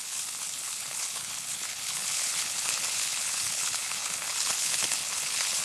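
Mallard duck breasts searing in olive oil in a cast-iron skillet over a wood fire: a steady sizzle with scattered small pops.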